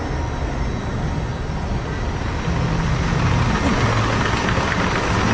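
Steady mechanical hum and water noise from a river-rapids raft ride as the round raft floats along its channel, growing louder about three seconds in.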